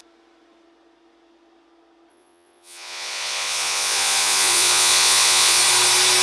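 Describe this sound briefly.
Stick welding.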